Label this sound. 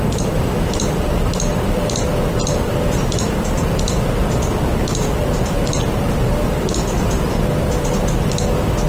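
computer mouse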